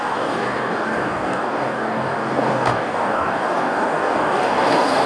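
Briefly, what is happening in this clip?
Steady noise of city street traffic.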